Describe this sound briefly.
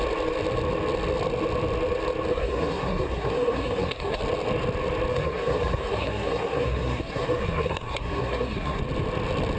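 Steady wind rush and road rumble on an action camera mounted on a road bike's handlebars while riding at speed, with a steady hum running under it.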